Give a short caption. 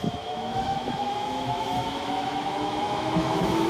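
Odakyu 2000-series electric train (set 2051F) pulling out of the station: several tones from the motor drive climb steadily in pitch as it gathers speed, over a rolling rumble.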